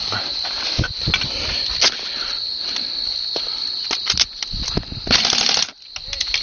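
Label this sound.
airsoft gun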